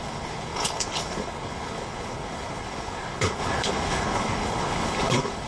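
A few sharp clicks from handling a plastic valve and tubing: two small ones about three and a half seconds in and a louder one near the end, over a quiet background with a faint brief hiss early on.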